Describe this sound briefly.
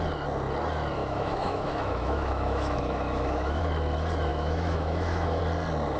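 Motorcycle engine running at low revs on a rough dirt track, its note rising and falling a little with the throttle, over the crunch and rattle of tyres on loose stones.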